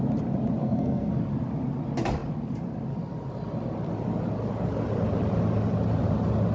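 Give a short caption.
GE air conditioner running, a steady low hum of its fan and compressor.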